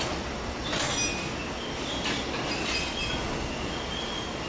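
JR-West 285 series sleeper train sets closing together slowly for coupling, over a steady low rumble. Several metallic clunks come through, the loudest about a second in, with brief high squeals from the creeping train.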